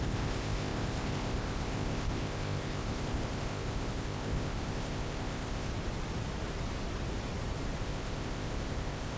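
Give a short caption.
Steady, loud pink noise: an even static hiss like a radio not tuned to a station.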